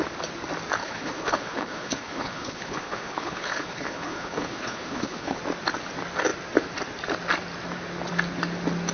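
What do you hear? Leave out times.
Close-up chewing of a mouthful of squid-ink pasta: soft, wet smacking and clicking mouth sounds at an irregular pace.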